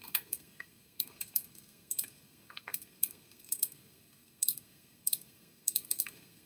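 Computer mouse and keyboard clicks: short, sharp clicks at irregular intervals, often in close pairs, about three a second.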